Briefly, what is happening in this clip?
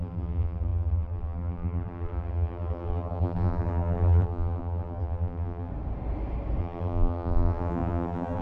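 Road and engine noise of a moving car heard from inside it.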